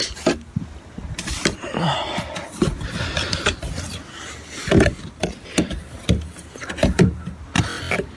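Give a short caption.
Snow brush sweeping wet snow off a pickup truck's side panels: irregular swishing strokes.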